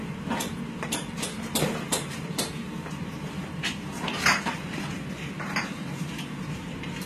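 Scattered light clicks and knocks of plastic spawn bottles and bags being handled during mushroom bag inoculation, over a steady low hum.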